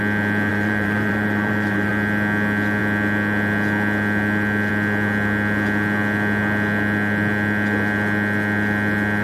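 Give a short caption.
Steady electrical mains hum: a low hum with a ladder of higher tones stacked above it, unchanging at an even level throughout.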